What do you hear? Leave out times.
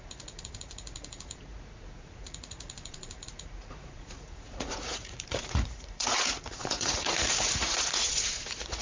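Foil wrappers of Bowman baseball card packs crinkling and tearing as the packs are handled and ripped open by hand.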